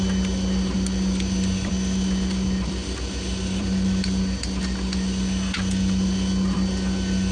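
About four sharp clicks of a plastic printed part knocking against the Prusa Mini's steel Z-axis rods as it is worked off by hand, over a steady low hum.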